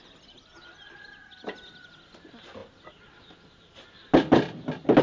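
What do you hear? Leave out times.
A series of sharp knocks and clatters.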